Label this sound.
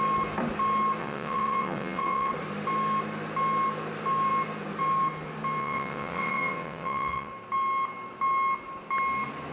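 wheel loader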